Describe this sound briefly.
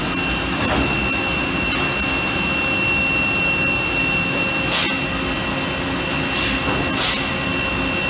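Yoder W-20 tube mill running.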